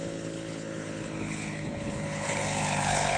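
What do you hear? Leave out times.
Sherwood Kub light aircraft's propeller engine droning steadily in flight.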